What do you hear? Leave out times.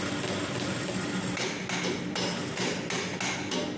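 Brother industrial sewing machine stitching in three short runs, each with a string of sharp clicks and knocks, and a few single knocks in between. A steady low hum lies underneath.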